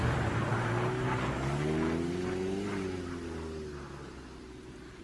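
Car engine revving up and then easing off, its sound fading out to silence near the end.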